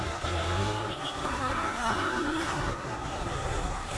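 Honda Titan 160 motorcycle's single-cylinder engine pulling up in revs as the bike accelerates, its pitch rising for about two and a half seconds, then dropping sharply and running on steadily, with wind hiss from riding.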